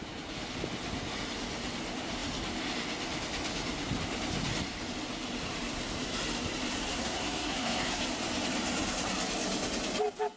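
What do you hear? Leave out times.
Mason County Logging Co. #7, a 2-6-2 tank steam locomotive, passing close.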